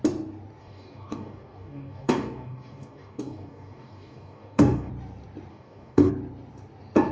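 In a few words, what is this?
steel plate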